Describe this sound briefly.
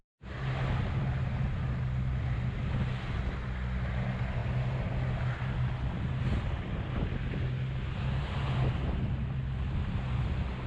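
Boat engine running steadily under way, a low drone under the rush of water past the hull and wind on the microphone.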